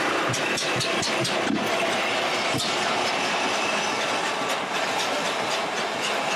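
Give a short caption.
Large antique stationary engine with twin spoked flywheels running.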